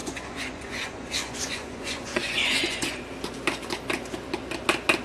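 Pancake batter being stirred by hand in a plastic mixing bowl, the utensil clicking against the bowl's side in quick, uneven taps that come faster in the second half.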